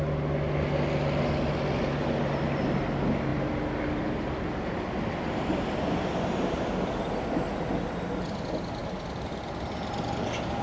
Black River, South Haven, Michigan, USA - Black River
Ambient recording from packraft while floating the Black River towards Gerald Ford Freeway.